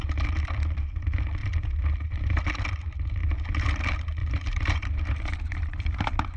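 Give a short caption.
Mountain bike running fast down a rough dirt singletrack, heard through a camera mounted on the bike: a heavy, steady low rumble of wind and vibration with constant irregular clatter and knocks as the tyres and suspension hit the bumps.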